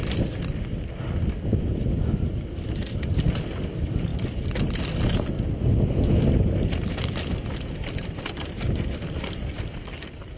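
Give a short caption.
Downhill mountain bike descending a rocky dirt trail: tyres crunching over loose rock and gravel, the bike rattling with many irregular knocks over the bumps, under a continuous rumble of wind on the helmet-mounted camera's microphone.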